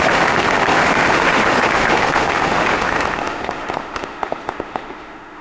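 A large assembly of soldiers applauding, many hands clapping together. The applause fades away over the last couple of seconds, leaving a few scattered claps.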